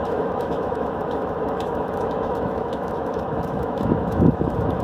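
Diesel shunting locomotive's engine running steadily as it rolls slowly over yard points, with a single thump about four and a half seconds in.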